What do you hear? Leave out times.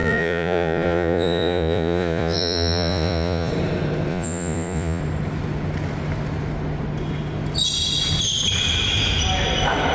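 Shoes squeaking on a wooden indoor court and players' voices echoing in a large hall, over a steady low hum.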